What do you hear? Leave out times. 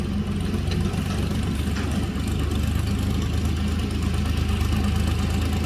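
Diesel engine of an Indo Farm tractor towing a trailer, running steadily and growing louder as it drives closer.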